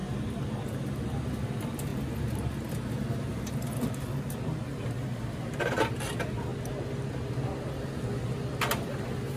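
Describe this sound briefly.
Steady low machinery hum, with about six sharp clicks and clanks as the metal and plastic parts of a U-Turn bulk candy vending machine are handled.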